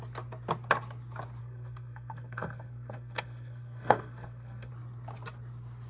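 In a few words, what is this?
handling noise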